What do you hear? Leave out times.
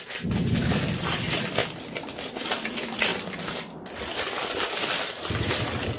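Brown paper wrapping crinkling and rustling as it is slowly unfolded by hand from a gas mask filter.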